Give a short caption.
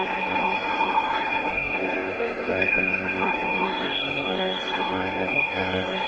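Freight train of empty bogie flat wagons rolling slowly past, its wheels squealing in thin, high, wavering tones that come and go over a steady rolling rumble.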